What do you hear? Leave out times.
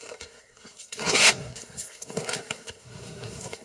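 A downed, roped bull breathing heavily.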